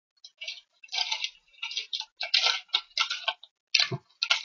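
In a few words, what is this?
card pack wrapper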